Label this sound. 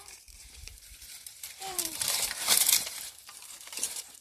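rustling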